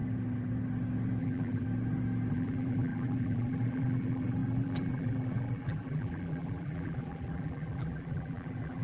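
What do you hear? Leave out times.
Chevrolet Silverado pickup heard from inside the cab while driving on a highway: a steady engine and road drone.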